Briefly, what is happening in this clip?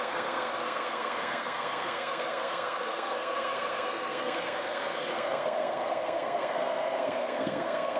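Electric hair dryer running steadily, blowing air with a constant whine over the rush.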